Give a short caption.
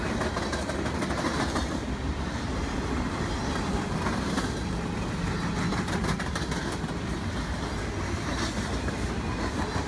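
Freight cars of a CSX mixed freight train rolling steadily past close by: a constant rumble and rattle of steel wheels on rail, with frequent sharp clicks and knocks as the wheels pass.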